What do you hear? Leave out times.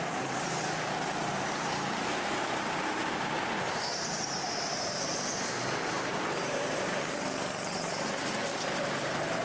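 Go-kart engines running on an indoor track, the engine note rising and falling as the karts speed up through the straights and slow for the corners.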